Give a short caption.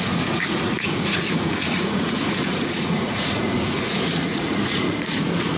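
Small plastic spoon stirring and scraping powder and water into a paste in a plastic snack-kit tray: quick, irregular scrapes with a few light clicks, over a steady low hum.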